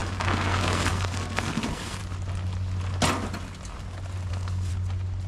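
Rustling and handling of woven plastic sacks, with a single sharp knock a little past the middle, over a steady low hum.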